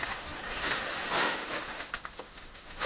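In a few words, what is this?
tarp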